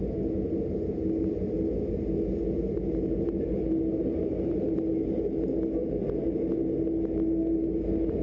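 Diesel locomotive engine running steadily under way during yard shunting, a loud low drone with a steady hum and a few faint ticks.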